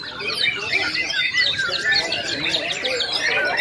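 Many caged white-rumped shamas (murai batu) singing at once in a contest class: a dense, continuous tangle of overlapping whistles, trills and chirps.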